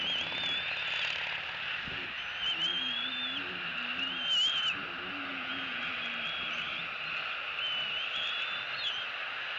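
Thin, wavering high-pitched whining calls of bald eaglets begging for food: five calls, each under a second long, heard over a steady outdoor hiss.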